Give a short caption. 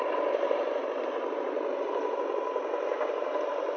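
Diesel engine of heavy earthmoving machinery running steadily, with a constant whine over it.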